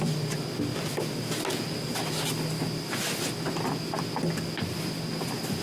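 Handling noise as an acoustic guitar is picked up and moved: scattered knocks, taps and rustles, with one sharper knock about one and a half seconds in, over a steady high-pitched whine.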